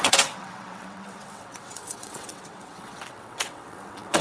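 Keys jangling in the tailgate key switch of a 1989 Chevrolet K5 Blazer, then the power tailgate window motor running with a steady low hum as the glass lowers, and another jangle of keys near the end. The motor runs slowly, which the owner suspects is a ground issue rather than a failing motor.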